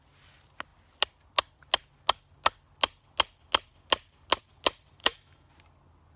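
About a dozen sharp wooden knocks at an even pace, roughly three a second, as a stick used as a baton strikes a piece set into a green wood branch, batoning it while shaping a new hatchet handle.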